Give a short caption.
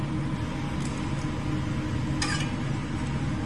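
Steady low mechanical hum.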